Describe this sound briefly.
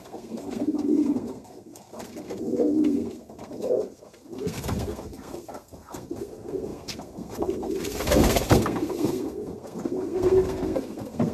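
Male Polish Owl pigeons cooing over and over in a loft, their low rolling calls overlapping. A few short, sharp noises break in.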